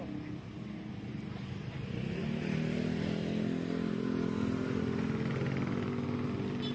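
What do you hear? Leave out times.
Street traffic with small motorcycle engines passing.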